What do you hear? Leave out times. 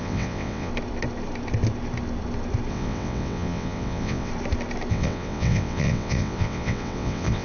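Computer keyboard typing.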